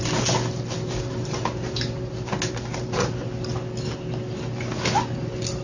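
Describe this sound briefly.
Potato chips being crunched and chewed, with crinkling from a chip bag being handled: faint, scattered short crackles.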